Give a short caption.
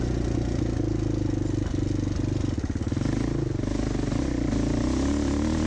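Suzuki LTZ-400 big-bore quad's single-cylinder four-stroke engine running under throttle on a dirt track.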